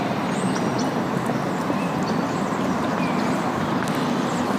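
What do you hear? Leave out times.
Footsteps of runners, many quick footfalls over a steady outdoor background noise.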